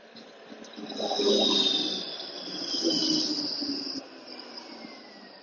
Sound effects > Vehicles
Tram Sound
15, mics, light, iPhone, Pro, Tram, city, rain